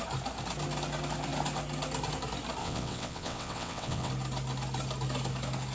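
Hand whisk beating cake batter in a glass bowl: a fast, steady clatter of the wires against the glass.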